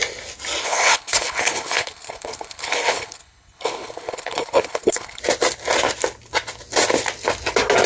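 Yellow padded mailer being torn open by hand, its paper crinkling and ripping in short irregular rips and rustles, with a brief pause about three seconds in.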